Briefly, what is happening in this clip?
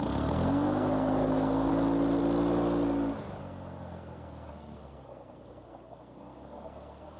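Kawasaki ATV engine revving up as it pulls away, fading with distance.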